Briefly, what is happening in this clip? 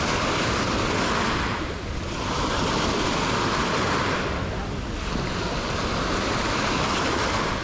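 Small waves washing onto a sandy shore.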